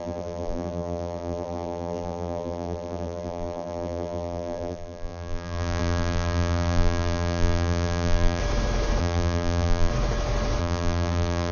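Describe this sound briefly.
Helicopter turbine engine and rotor running on the ground, heard from inside the cabin: a steady whine with a few held tones over a dense rumble.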